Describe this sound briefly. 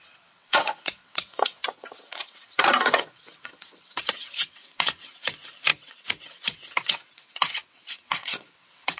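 Machete blows chopping and splitting green bamboo.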